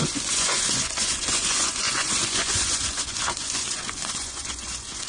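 Clear plastic bag and air-cushion wrapping crinkling and crackling as hands squeeze and pull at them, with sharp crackles every second or so. It gets quieter toward the end.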